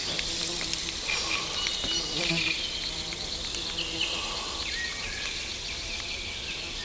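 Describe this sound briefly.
A flying insect buzzing faintly, coming and going.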